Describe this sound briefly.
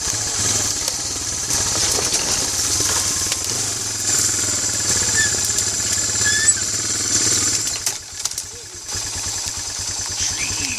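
ATV engine running as the four-wheeler is ridden over rough ground, its pitch rising and falling with the throttle.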